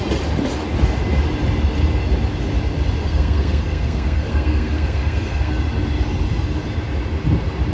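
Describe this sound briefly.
Freight train of autorack cars rolling slowly past close by: a steady rumble and rattle of steel wheels on the rails, with some clickety-clack from the passing trucks.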